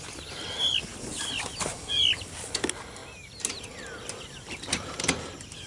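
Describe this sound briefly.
Young chickens peeping and clucking, with many short high chirps throughout.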